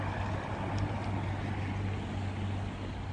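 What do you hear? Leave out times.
Outdoor traffic noise.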